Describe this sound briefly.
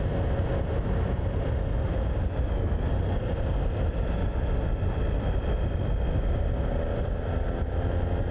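Triumph Speed Triple's three-cylinder engine pulling steadily at road speed, heard from the bike under heavy wind rumble.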